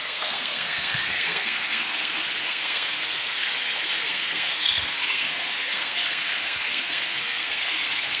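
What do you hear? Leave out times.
Steady rush of a waterfall, with a few faint bird chirps and some soft low thumps.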